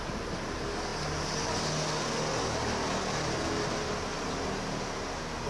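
A motor vehicle passing on a nearby street: engine and tyre noise swells over a couple of seconds, peaks in the middle and fades, over a steady background of city traffic.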